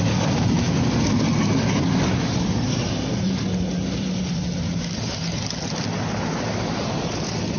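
Tram running past, a steady low rumble that is loudest in the first few seconds and eases off, with a low hum in the middle.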